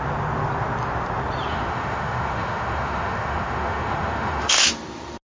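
Steady faint outdoor background hiss, then about five seconds in a brief burst of camera shutter clicks, after which the sound cuts off.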